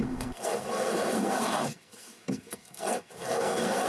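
Small hand block plane taking shavings off a thin wooden strip being made into cleat stock: three planing strokes, the first long, the second short, with a single sharp knock in the pause about halfway through.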